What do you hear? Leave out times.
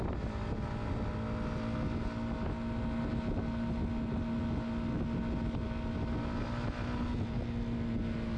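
A car driving: a steady engine hum over continuous road rumble, its pitch shifting a couple of times, with some wind on the microphone.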